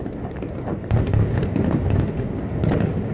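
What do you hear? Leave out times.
Aerial fireworks display.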